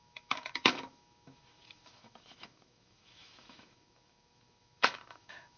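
Plastic syringe dropped from tongs into an empty plastic bleach jug: a quick clatter of several sharp clicks about half a second to a second in. Then light handling noises and one more sharp click near the end.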